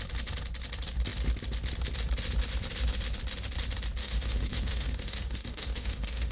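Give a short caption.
Manual typewriter clattering.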